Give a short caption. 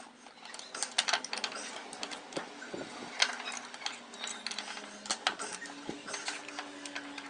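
Hand assembly of a steel bolt-and-plate magnetic welding square: a wrench turning nuts on bolts, with irregular small metal clicks and clinks and a few duller handling thumps.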